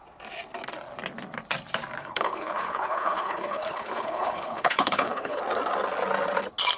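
A ball rolling along a marble run. It clicks over the plastic track pieces at first, then a steady rolling rattle with a ringing tone carries on along a rain-gutter chute and stops abruptly about six and a half seconds in.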